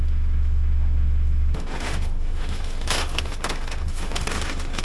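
A steady low rumble that stops suddenly a little under two seconds in, followed by a plastic bag crinkling and rustling as it is handled.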